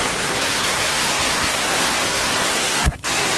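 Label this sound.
tape static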